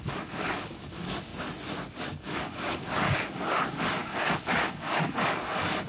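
Terry cloth with WD-40 rubbed back and forth over a car seat cover to wipe off wax china-marker lines: a soft rubbing swish in uneven strokes.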